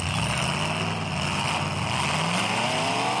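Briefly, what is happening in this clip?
Several demolition derby cars' engines revving hard and dropping off again and again, with sharp bangs of cars colliding now and then.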